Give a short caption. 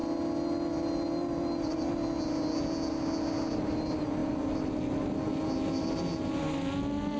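A custom F330 quadcopter's brushless motors and propellers whining steadily, heard through its onboard camera, over a rushing hiss.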